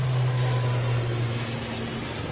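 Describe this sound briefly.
ATR 72 twin turboprop airliner taking off and climbing away, its engines and propellers making a loud drone with a high whine that slowly falls in pitch as it passes.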